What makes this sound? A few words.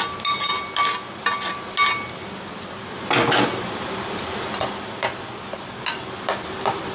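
mustard seeds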